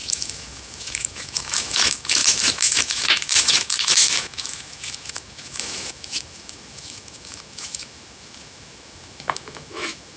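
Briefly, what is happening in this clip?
Glossy slime being handled and stretched by hand, giving sticky crackling clicks.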